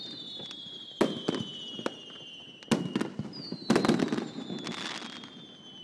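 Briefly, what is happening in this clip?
Rapid-fire No. 2 aerial firework shells going off in quick succession.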